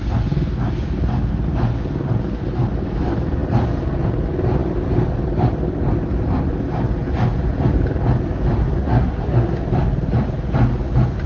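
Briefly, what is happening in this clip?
NSW 36 class steam locomotive 3642 working a passenger train past at speed, its exhaust chuffing in even beats that come closer together as it nears, over a low running rumble.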